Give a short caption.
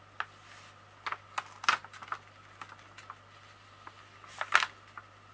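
Irregular short clicks and crackles of a plastic cover sheet being pressed and smoothed by hand onto the sticky adhesive of a diamond painting canvas, with a faint steady low hum underneath.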